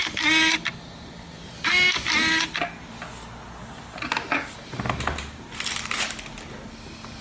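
Two short two-note tones about two seconds apart, each stepping from one held pitch to another, followed by a few faint clicks and a soft low thump.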